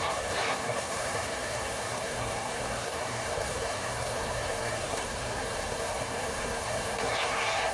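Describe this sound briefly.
Dosa sizzling on a hot griddle over a steady hum.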